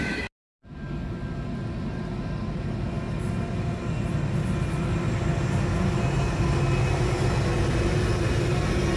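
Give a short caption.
Double-stacked container freight train rolling past: a steady rumble of wagon wheels on the rail joints, with faint squealing tones from the wheels.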